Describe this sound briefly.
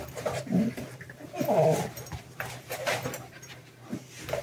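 Two dogs play-wrestling, a husky puppy and a larger black dog, making faint grunts and play-growls amid soft scuffling.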